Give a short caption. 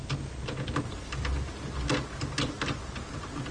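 Hand screwdriver driving screws back into the metal hard-drive bracket of an all-in-one PC: scattered small clicks and taps of metal on metal, irregular, over a faint low rumble.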